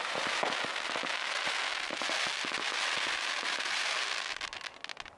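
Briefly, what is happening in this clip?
Fireworks going off: a fast, irregular run of sharp pops and bangs from fountains and cakes firing.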